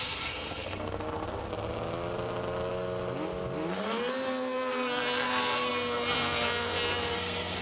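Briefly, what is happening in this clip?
Snowmobile engines revving hard and running at high speed.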